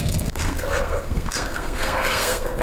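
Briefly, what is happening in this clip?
Close-miked eating of spicy duck curry: a person chewing, with many irregular short wet clicks and smacks from the mouth.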